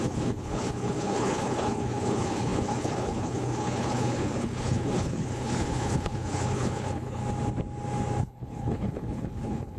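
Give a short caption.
Tow boat's engine running steadily, with wind buffeting the microphone.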